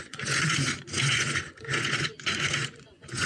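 A child's voice making six rhythmic raspy growling vehicle noises while playing with toy cars.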